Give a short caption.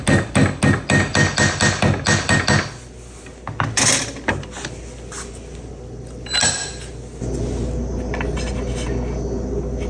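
Hacksaw cutting a small brass plate clamped in a steel bench vise.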